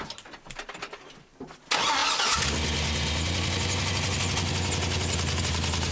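LS V8 engine in a square-body GMC K20 pickup cranking and catching about one and a half seconds in, then running steadily with a deep, even rumble. Before it starts there are a few light knocks.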